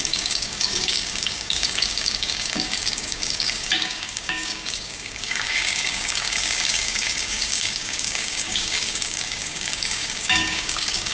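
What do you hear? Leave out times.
Flour-coated chicken pieces frying in hot oil in a nonstick pot: a steady sizzle, with a few scrapes and taps of a plastic slotted spatula against the pan.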